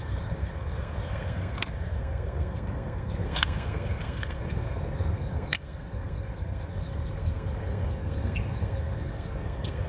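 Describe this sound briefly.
Outdoor ambience.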